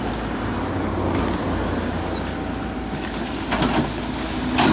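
Sumitomo SH130 excavator's diesel engine running steadily as the bucket pushes over a small tree, with a smaller crack and then a loud sharp crack of breaking wood near the end.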